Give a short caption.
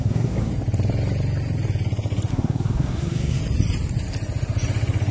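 A vehicle engine running steadily at low speed with a fast, even putter.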